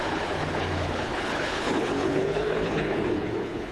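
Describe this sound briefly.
A car engine revving as the car accelerates through a road tunnel, with traffic noise filling the tunnel.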